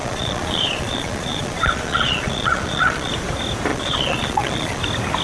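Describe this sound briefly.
A steady high insect trill.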